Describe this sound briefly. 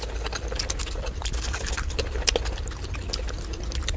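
Close-miked eating.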